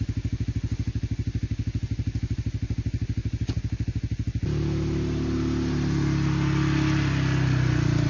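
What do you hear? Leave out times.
Engines running without a break: a utility ATV revving up and down as it drags logs on a tow strap.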